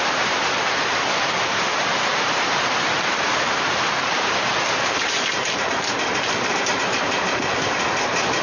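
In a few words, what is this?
rain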